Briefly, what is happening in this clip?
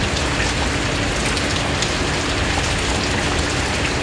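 Steady rain falling, with many separate drops ticking close by and a faint steady hum underneath.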